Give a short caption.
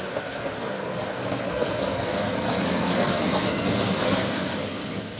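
Ex-Soviet tram running along street track, its wheels rumbling and clattering on the rails.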